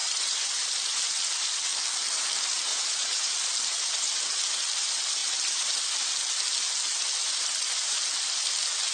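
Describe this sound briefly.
Steady rain falling, an even unbroken hiss.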